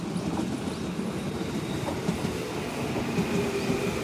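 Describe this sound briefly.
JR West 205 series electric commuter train running past close by and slowing into a station.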